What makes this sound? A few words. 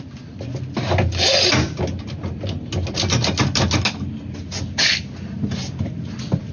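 cordless drill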